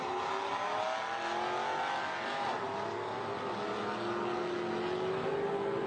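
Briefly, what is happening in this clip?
Two drag-racing vehicles, a car and a pickup truck, idling at the starting line.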